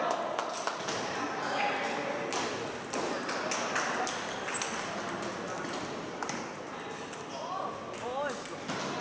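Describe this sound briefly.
Table tennis balls clicking off bats and the table in a rally, with further ball clicks from other tables around a large hall. Voices can be heard in the hall.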